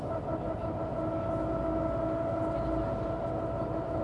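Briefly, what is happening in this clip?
1998 MAN NG 312 articulated bus under way, its engine and drivetrain running with a low rumble and a whine that slowly rises in pitch as the bus gathers speed.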